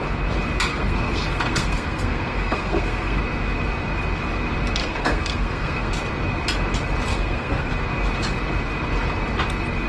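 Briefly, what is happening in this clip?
Steady mechanical hum of commercial kitchen machinery with a thin high whine.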